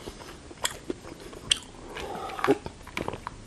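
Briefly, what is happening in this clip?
Close-miked chewing of a mouthful of food, quiet, with scattered sharp mouth clicks throughout.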